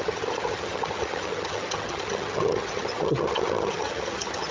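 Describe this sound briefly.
Underwater ambience on a rocky reef.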